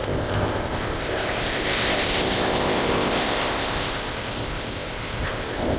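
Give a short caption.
Ocean surf breaking and washing up the shore in the shallows.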